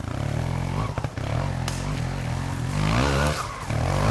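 Off-road motorcycle engine revving up and down in bursts under load as it climbs a slope of rocks and branches, with a few sharp knocks early on and a louder stretch of revving after about three seconds.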